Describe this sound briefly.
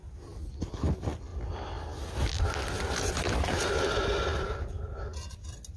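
Dry, lumpy clay soil being dug and scraped with a hand digging tool.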